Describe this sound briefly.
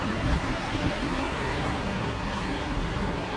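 City street traffic.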